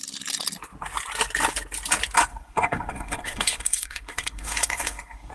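Clear plastic packaging crinkling and rustling as a shift knob is pulled out of its sleeve, with one sharper, louder crackle about halfway through.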